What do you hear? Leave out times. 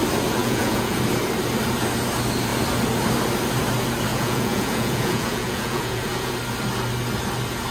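Ryko R-784 rollover car wash running, a steady mechanical hum with the noise of its cloth brushes spinning against a car.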